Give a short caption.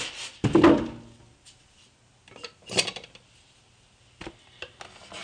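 A cardboard box and a paper booklet are handled and slid on a granite countertop.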